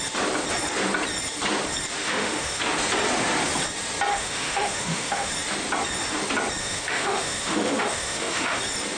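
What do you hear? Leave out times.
Braher Medoc band saw running and cutting through fish: a steady hiss of the blade with many clicks and knocks.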